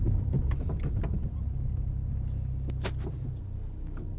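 Daewoo Nexia 1.6 manual car driving, heard from inside the cabin: a steady low engine and road hum with a few short knocks or clicks. The hum eases off near the end.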